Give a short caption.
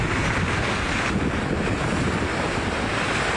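Wind buffeting the microphone over a steady rush and splash of water along the hulls of a WindRider 17 trimaran surfing through choppy water.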